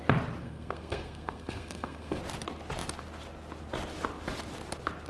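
Soft, irregular taps of a tennis ball being kept up off the foot, mixed with shoe steps shuffling on a wooden floor. About a dozen light taps, the clearest one under half a second in.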